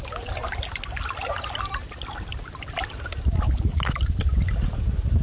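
Muddy water sloshing and trickling as a person wades through it pushing a hand fishing net. A low rumble grows louder about three and a half seconds in.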